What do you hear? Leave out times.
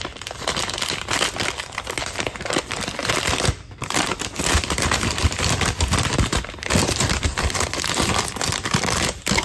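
Paper rustling in bursts as a thin white paper bag is handled and pulled open.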